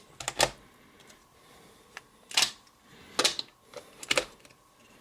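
A series of sharp plastic clicks and short scrapes as plug-in socket testers are pushed into UK three-pin wall sockets and the socket switches are clicked on. There are a few light clicks near the start, then three louder scraping clicks in the middle.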